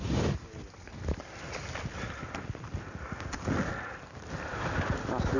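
Footsteps and clothing brushing through tall grass and bush, in uneven rustles, with quiet voices and a spoken line near the end.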